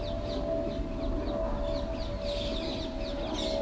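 Small birds chirping in quick, short calls over a steady hum.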